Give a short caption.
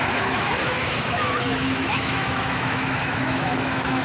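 Distant children's voices calling and shouting over a steady hiss of splashing water.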